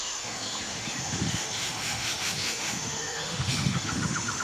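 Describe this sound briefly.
Outdoor natural ambience.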